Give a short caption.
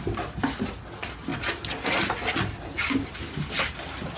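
Whippet puppies scrabbling in and against a cardboard box: irregular knocks, scrapes and rustles of paws and claws on cardboard and brick.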